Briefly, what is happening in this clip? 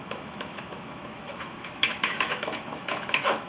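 Palette knife scraping and dabbing oil paint onto a canvas in short strokes.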